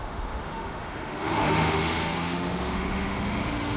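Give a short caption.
A motor vehicle's engine passing close along a street: the sound builds.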